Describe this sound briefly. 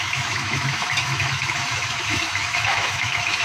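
Salmon steaks sizzling in hot oil in a wok, a steady hiss that grows slowly louder as the pan fills with steaks.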